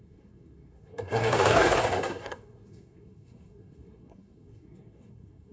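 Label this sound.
serger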